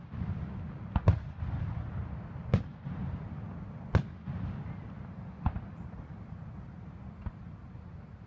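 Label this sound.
fireworks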